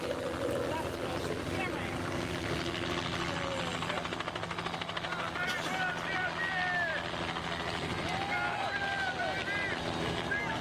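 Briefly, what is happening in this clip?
A steady engine hum under outdoor crowd noise.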